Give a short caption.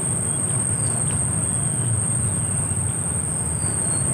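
Steady, high-pitched insect drone from the mangrove.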